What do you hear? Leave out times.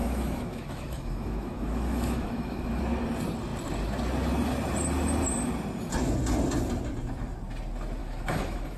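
Automated side-loading garbage truck's diesel engine running, rising and falling as it pulls up and stops, with air brake hisses. Sharp knocks and clanks come from the arm working the trash carts.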